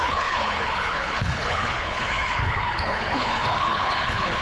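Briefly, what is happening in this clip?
Indoor volleyball rally on a hardwood gym floor: sneakers squeaking in short chirps, the ball struck a few times with dull thumps, and players' and spectators' voices calling in the hall.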